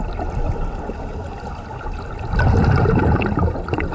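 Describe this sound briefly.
Scuba diver breathing through a regulator underwater.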